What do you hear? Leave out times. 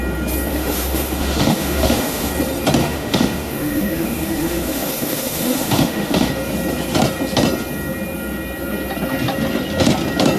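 Metra bilevel commuter coaches rolling past close by, with a steady high-pitched wheel squeal and irregular clicks of wheels over rail joints.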